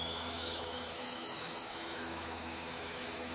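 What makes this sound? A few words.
RC helicopter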